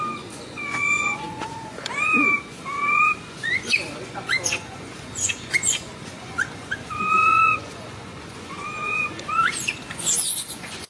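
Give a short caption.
Infant macaque crying.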